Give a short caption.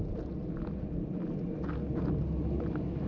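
Low, steady rumble of wind buffeting the microphone, with irregular crunching footsteps on a gravel path.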